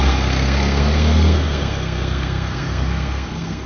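Dump truck's diesel engine idling: a steady low hum, strongest for the first second and a half, then weaker and fading near the end.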